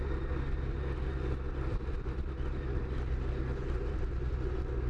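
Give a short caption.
Kawasaki GTR1400 inline-four engine running steadily at cruising speed, heard from the rider's position under a constant rush of wind and road noise.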